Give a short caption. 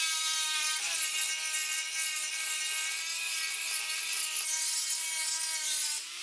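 Worx Bladerunner tabletop saw running, its blade cutting through a wooden board, gritty and changing in pitch as the wood is fed.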